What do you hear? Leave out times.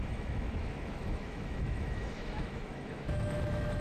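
Aircraft and machinery running steadily on a military airfield flight line: a low rumble with a high steady whine, the mix changing abruptly at cuts. In the last part a loud, steady low hum with several higher tones over it.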